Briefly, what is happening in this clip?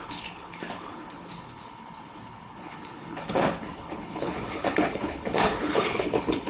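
Hands handling the plastic casing and parts of an opened electric shower unit on a hard worktop: irregular clicks, taps and light rattles of plastic and small metal parts.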